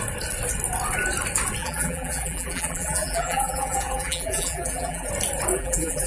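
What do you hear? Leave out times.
Light rain pattering steadily.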